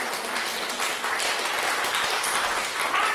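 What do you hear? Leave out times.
A small group of people applauding: many overlapping hand claps, with a few voices mixed in.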